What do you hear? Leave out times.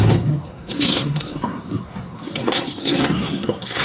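Knife cutting pieces off a pear held in the hand.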